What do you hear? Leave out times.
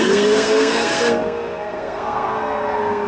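McLaren 650S twin-turbo V8 with a titanium aftermarket exhaust revving hard as the car pulls away.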